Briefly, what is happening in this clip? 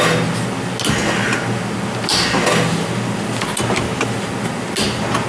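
Dash rocker switches being flipped and 12-volt automotive relays clicking, about a dozen sharp clicks at uneven intervals. Short faint whirs follow some clicks: the Toyota FZJ80 electric locker actuator motors locking and unlocking the front and rear axles, with the relays and locker actuators working as designed.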